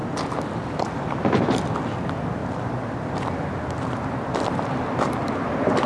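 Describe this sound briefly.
Footsteps crunching on gravel, irregular short crunches over a steady background of city traffic noise.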